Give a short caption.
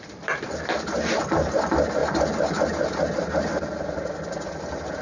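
A chisel clamped in a wheeled honing guide is pushed back and forth over wet 1200 grit wet and dry paper, giving a steady rhythmic scraping as the bevel is honed.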